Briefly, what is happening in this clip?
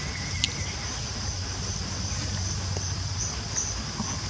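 Steady high insect chorus in the background, with a few sharp clicks and taps.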